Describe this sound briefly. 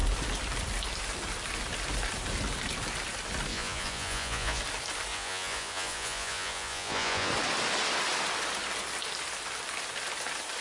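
Steady rain pattering on feeders and surfaces, with scattered drop ticks.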